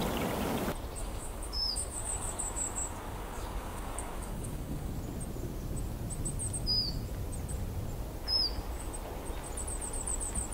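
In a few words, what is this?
stream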